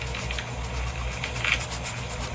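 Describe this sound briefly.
Paper and sticker handling: irregular soft taps, clicks and brief rustles as fingers smooth down paper cut-outs on a journal page, tweezers pick at stickers and the pages are lifted. A faint steady low hum runs underneath.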